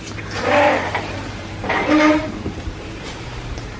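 A sliding glass door unlatched with a click and slid open on its track, rolling in two short pushes.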